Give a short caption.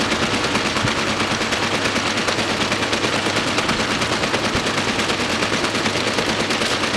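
Toko 810 small offset printing press running, a fast steady mechanical clatter of its rollers and sheet feed as it prints.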